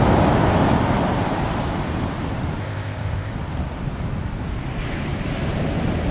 on the beach, Sound of the waves, Wind
Zoom H2N MS+ XY